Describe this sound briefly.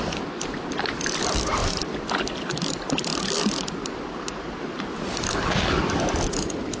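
Spinning reel being cranked to wind in line, its gears turning with scattered light clicks.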